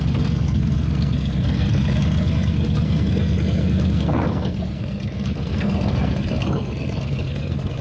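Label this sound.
truck engine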